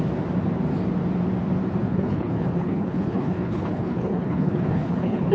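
Steady low machine hum, even and unbroken.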